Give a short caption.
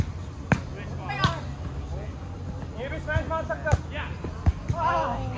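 A volleyball being struck back and forth in a rally: a string of sharp slaps of hands and forearms on the ball.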